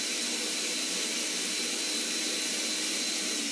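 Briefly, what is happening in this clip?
Countertop blender motor running at full speed, pureeing hot tomato soup.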